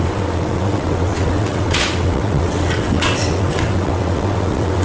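A steady low mechanical hum, with a few soft rustles and light taps around two and three seconds in as lasagna sheets are handled and laid into foil trays.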